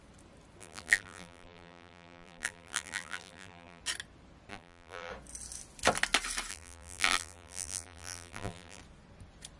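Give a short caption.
Kitchen prep sounds: scattered knocks and clinks of utensils and dishes.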